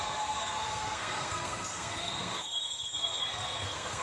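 Busy gym with several volleyball courts: a steady din of voices with long, high-pitched squeals, typical of sneakers skidding on the hardwood court.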